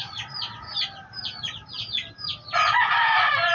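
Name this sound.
chickens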